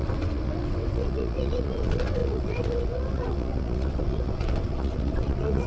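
Rennes metro line B train (Siemens Cityval) running between stations, heard from inside the car: a steady low rumble with a faint whine that rises slowly in pitch, under passengers' voices.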